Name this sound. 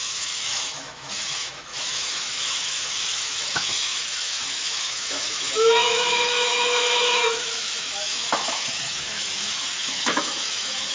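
robot motors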